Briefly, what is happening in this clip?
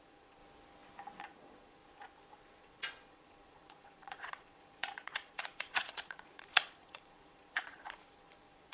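Irregular clicks, taps and small scrapes of a cylindrical battery being handled and fitted into an LED flashlight's body and cap.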